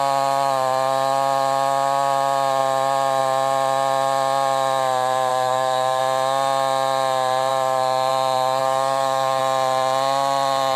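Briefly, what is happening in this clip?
New West 588 two-stroke chainsaw running at full throttle, cutting through a sono log with a steady engine note.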